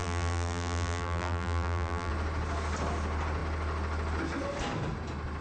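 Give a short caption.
Heil front-loading garbage truck running with a steady low engine hum while its hydraulic forks lift a dumpster over the cab, empty it and lower it back down. Metal clanks and knocks from the bin and arms come throughout, with a couple of bursts of hiss.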